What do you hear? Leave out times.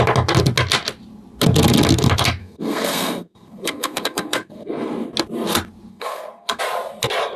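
Small magnetic balls clicking and snapping together as slabs and columns of them are set onto a build and pressed into place: quick, irregular runs of sharp clicks with short pauses between them.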